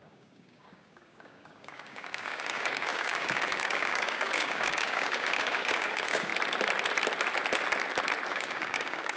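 Audience clapping, which swells in about two seconds in after a quiet start and then holds steady and loud.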